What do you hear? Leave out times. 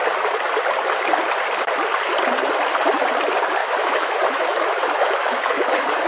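Shallow stream running over rocks, a steady rush and splash of water.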